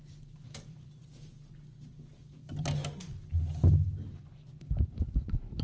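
Handling noise on a podium microphone: knocks and low thumps as a folder is set on the wooden lectern and the gooseneck microphone is grabbed and bent into place. The loudest thump comes about three and a half seconds in, and a quick run of clicks and bumps follows near the end.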